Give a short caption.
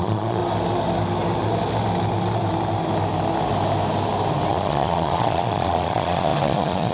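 Monster truck engine running loud as the truck drives the dirt arena floor.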